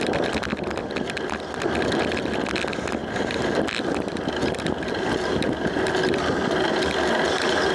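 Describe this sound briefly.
Bicycle rolling on an asphalt road, heard through a bike-mounted camera: a steady tyre and road rumble with scattered small clicks and rattles.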